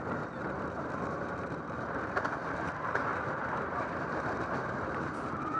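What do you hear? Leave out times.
Shuttle Loop roller coaster train running at speed, heard from on board: a steady rush of wheel rumble on the steel track.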